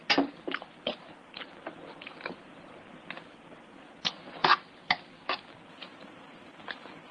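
A spoon clinking and scraping in a metal pan of beans while someone eats hungrily. The clicks are sharp and irregular, with the loudest about four and a half seconds in.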